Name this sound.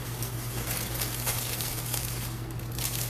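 wrapping material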